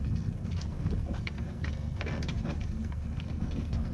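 Mitsubishi Lancer Evolution IX rally car heard from inside the cabin, its engine running low and steady, with many irregular knocks and clicks over it as the car rolls over the snow track.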